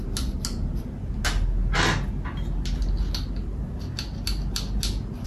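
Small metal parts being handled: light, scattered metallic clicks and a brief scrape about a second in, as a nut is turned on the threaded stem of a brass sink strainer basket and a stainless steel bolt is picked up.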